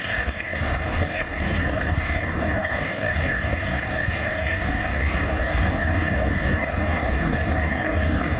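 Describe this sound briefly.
Wind buffeting the microphone of a bike-mounted action camera during a fast downhill bicycle ride: a steady, loud rumble and rush, mixed with tyre and road noise.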